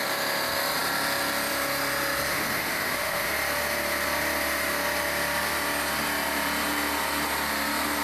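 Electric motors spinning the collective-pitch rotors of a homemade four-rotor drone rig: a steady whir of blades with a constant motor whine. It stops abruptly near the end.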